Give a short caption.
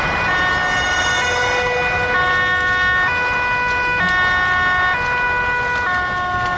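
Several two-tone fire engine sirens sounding at once, each stepping back and forth between a high and a low note and out of step with the others, over a steady low rumble.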